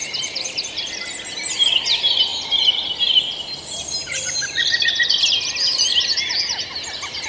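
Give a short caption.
Many wild birds singing and chirping at once, overlapping trills and short calls.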